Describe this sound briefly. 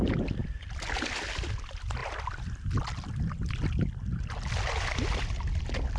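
Wind buffeting the microphone in a steady low rumble, with bursts of water splashing as a hooked speckled trout thrashes at the surface beside the boat.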